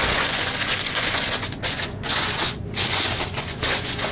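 Aluminium foil crinkling as it is spread and pressed down over a dish, in irregular rustling scrunches with a couple of brief pauses.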